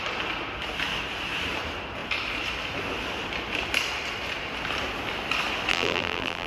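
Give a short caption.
Ice hockey play on a rink: sticks clacking on the puck and ice and skate blades scraping, as irregular sharp knocks over a steady hiss, with a few short shouts from players.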